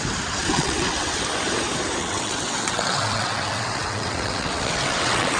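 Steady rush of water along the hull of a Beneteau First 36.7 sailboat running downwind under spinnaker, with wind blowing over the microphone.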